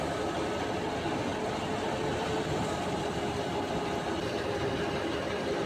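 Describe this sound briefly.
Tractor-powered wheat thresher running steadily as wheat stalks are fed into it. It gives a loud, even mechanical din with a steady hum underneath.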